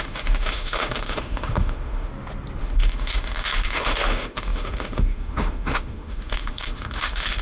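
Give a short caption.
Foil wrapper of a trading-card pack being torn open and crinkled by hand: a string of short rips and crackles.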